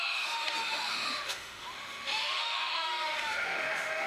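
Sheep, a ewe and her lambs, bleating back and forth: two long, high bleats, the second starting a little after two seconds in.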